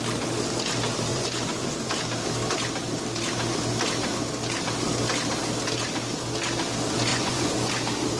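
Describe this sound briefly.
Ryobi 500N offset printing press running: a steady mechanical hum under a strong even hiss, with faint regular ticking from the cycling mechanism.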